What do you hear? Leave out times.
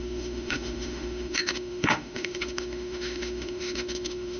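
Small items and packaging being handled while packing orders.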